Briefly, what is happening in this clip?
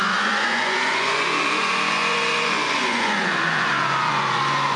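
A car doing a burnout: its engine held at high revs while the tyres squeal and spin on the road.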